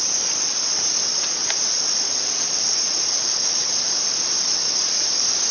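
Steady, high-pitched chorus of insects chirring in the countryside, unbroken throughout.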